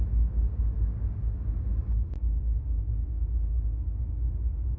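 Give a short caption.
Steady low rumble of the ferry's engines and hull under way, heard from inside the passenger cabin.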